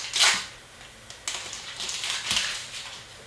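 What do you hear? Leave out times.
Trading cards being flipped, slid over one another and laid on a playmat by hand: a run of short papery swishes and flicks.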